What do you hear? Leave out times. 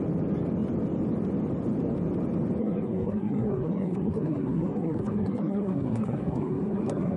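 Airbus A320 cabin noise in flight: a constant low rushing drone of engines and airflow, with a faint steady hum running through it.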